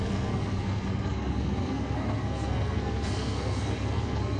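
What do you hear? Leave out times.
Caterpillar C13 ACERT diesel engine of a 2009 NABI 40-SFW transit bus, heard from on board, running steadily.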